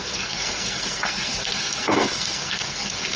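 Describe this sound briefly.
Breaded pork cutlet shallow-frying in hot oil in a nonstick pan: a steady sizzle that builds and grows denser throughout.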